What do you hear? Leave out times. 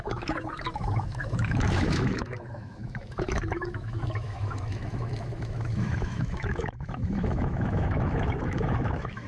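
Scuba diver's regulator breathing underwater.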